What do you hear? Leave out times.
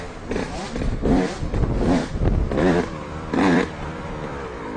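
Dirt bike engine heard from on board, revving up and falling back again and again through the track's turns and jumps.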